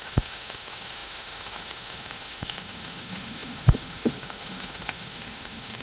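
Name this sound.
frying food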